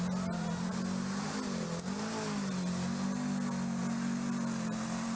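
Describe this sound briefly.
VW Beetle's air-cooled flat-four engine revving hard under load on a muddy climb.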